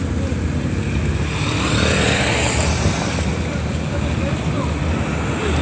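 Road traffic: a car passes, its noise swelling and fading about one and a half to three and a half seconds in, over a steady low rumble.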